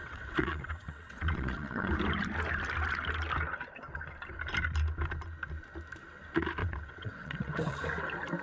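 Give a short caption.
A scuba diver breathing underwater through a regulator.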